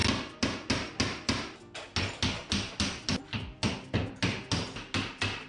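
Hammer blows at a steady pace of about three a second, chipping hard-glued ceramic wall tiles off a kitchen splashback.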